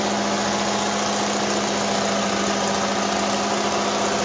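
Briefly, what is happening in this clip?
Mercedes-Benz W196's 2.5-litre straight-eight engine warming up at a steady idle.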